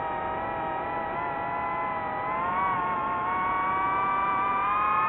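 DJI FPV drone's motors and propellers whining in flight, a steady multi-toned pitch that rises slightly about halfway through and dips near the end as the throttle changes.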